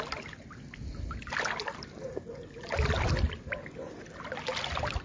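Wading steps through shallow seawater: about four splashing, sloshing steps, roughly one every second and a half.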